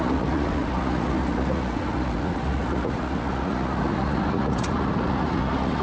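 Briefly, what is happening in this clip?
A car driving along a freeway, heard from inside the cabin: a steady road-noise drone with no change in pace.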